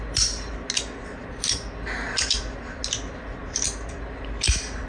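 Compoform Tesseract titanium fidget slider being worked by hand, its sliding blocks clicking sharply into place about eight times, roughly a click every three-quarters of a second, with a quick double click about halfway through.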